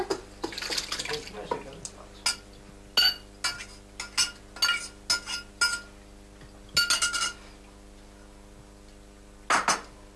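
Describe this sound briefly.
A metal spoon clinking and scraping against a stainless steel saucepan as boiled strawberry-tree fruit is emptied into a cloth strainer over a pot, a series of light clinks and taps, some briefly ringing.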